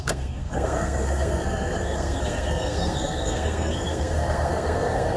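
Gas pump dispensing fuel: a steady motor hum with the even rush of flowing fuel, starting about half a second in after a couple of short clicks.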